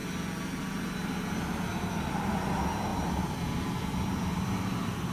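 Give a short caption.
Quadcopter's four Turnigy electric motors and propellers whirring as it hovers and descends to land, the pitch drifting as the motors adjust their speed.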